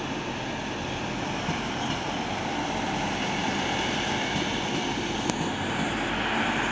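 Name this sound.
passenger train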